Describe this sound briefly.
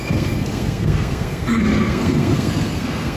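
Low, uneven rumble and rustle from a hand-held recording device being carried while its holder walks.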